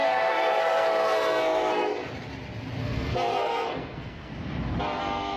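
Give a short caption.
BNSF diesel freight locomotives sounding their air horn as the train passes close by.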